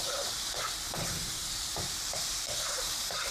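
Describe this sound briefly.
Ground masala sizzling in oil in a non-stick frying pan as it is sautéed, a steady hiss, with a spatula stirring and scraping against the pan in irregular clicks.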